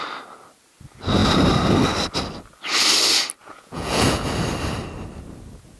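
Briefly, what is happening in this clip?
A rider's heavy breathing close to a helmet-mounted microphone.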